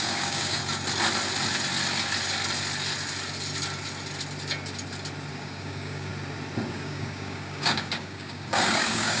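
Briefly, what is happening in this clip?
Hasatsan DP 700 tractor-driven wood chipper shredding tree branches, over the steady running of the tractor engine.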